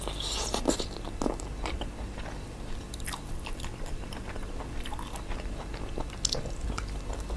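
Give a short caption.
Close-miked biting and chewing of ayam taliwang, spiced grilled chicken: scattered crunches and crackles as the skin and meat are bitten and pulled from the bone.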